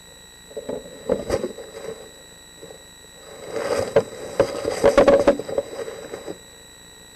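Eastern screech owl moving about inside a wooden nest box: two bursts of scuffling and scratching, a short one about a second in and a longer one from about four seconds in. A faint steady high tone runs throughout.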